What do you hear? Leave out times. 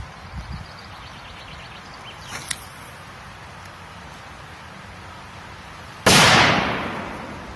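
A small triangle firecracker.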